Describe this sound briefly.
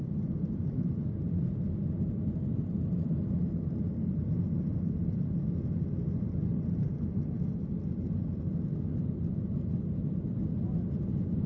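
Cabin noise of a Boeing 737-800 taking off: the CFM56-7B turbofans at takeoff power, a loud, steady low roar.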